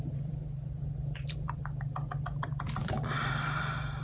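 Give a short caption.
Clear plastic pouches and sheets in a six-ring budget binder being flipped by hand: light clicks and a quick run of ticks.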